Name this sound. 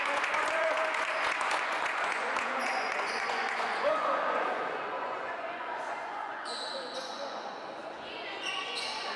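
basketball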